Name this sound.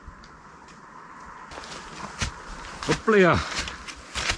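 arrow impact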